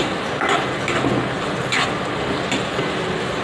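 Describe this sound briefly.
A white spatula stirring and scraping thick onion-tomato masala around a black kadhai, with irregular knocks and scrapes against the pan over a steady hiss.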